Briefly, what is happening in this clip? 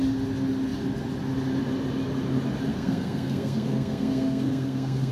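Electric multiple-unit local train coaches rolling past close by, a steady electric hum over the noise of the wheels on the track.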